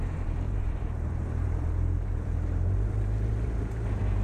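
Porsche 911 GT3 RS's naturally aspirated flat-six idling steadily through a titanium iPE aftermarket exhaust, with a low, even exhaust note.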